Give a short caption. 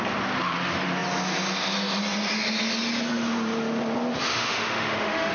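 Turbocharged straight-six engine of a 1992 Nissan Skyline GTS-t being driven hard.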